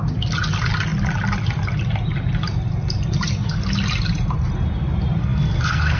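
Water poured from a glass pitcher into a plastic measuring cup and tipped into an empty non-stick pan, splashing and trickling in irregular spurts, cupful after cupful.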